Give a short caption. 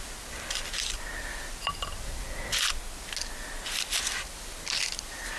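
Wooden bow drill kit pieces (fireboard, spindle and bark socket) set down and shifted on a flat stone by hand.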